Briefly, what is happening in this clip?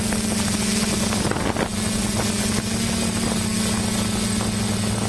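Motors and propellers of a DJI F550 hexacopter drone, picked up by the camera it carries: a steady low hum with overtones.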